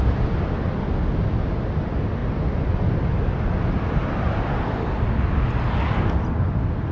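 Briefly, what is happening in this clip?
Steady wind rush and tyre rumble from an electric mountain bike ride.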